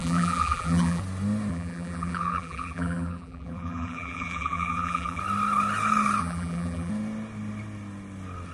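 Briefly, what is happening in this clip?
Competition cars at full throttle through a slalom.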